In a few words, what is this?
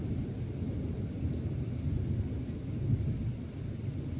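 thunder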